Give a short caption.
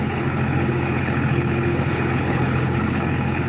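Farmtrac 42 HP tractor's diesel engine running at a steady speed.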